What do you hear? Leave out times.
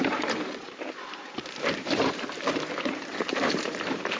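Wind rushing over the microphone together with a continuous clatter and rattle of riding over a rough, stony mountain track.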